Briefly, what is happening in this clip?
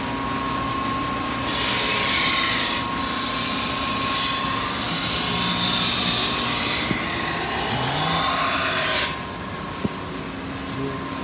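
A knife blade being ground against a motor-driven sharpening wheel.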